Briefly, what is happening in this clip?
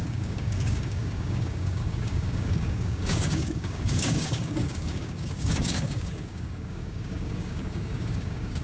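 Inside a Plaxton Beaver 2 midibus under way: the diesel engine's steady low rumble and road noise.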